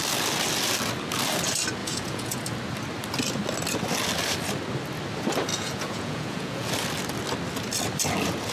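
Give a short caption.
Split-wood fire crackling and popping in a folding fire stand, mixed with the rustle of the plastic bag inside a box of lump charcoal being opened and pieces of charcoal knocking together.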